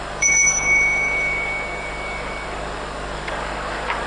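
Altar bell rung once: a short shake of a few quick strikes giving a bright, clear ringing tone that dies away over about two seconds.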